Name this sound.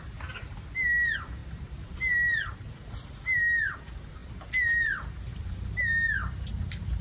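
bird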